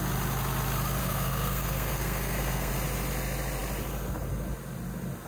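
Diesel engine of an Ingersoll Rand XP375 towable air compressor idling steadily, dipping somewhat in level about two-thirds of the way through.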